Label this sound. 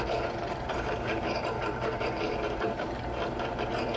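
drill press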